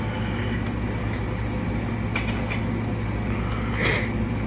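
Steady low background hum with a couple of faint, short clicks, about two and a half seconds in and again about four seconds in.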